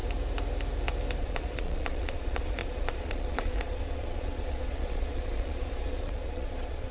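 TIG welder running while steel gussets are tack-welded onto a Toyota Tundra steering spindle: a steady hum, with a run of sharp ticks, about three or four a second, over the first three and a half seconds.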